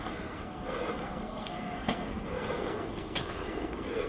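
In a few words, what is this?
footsteps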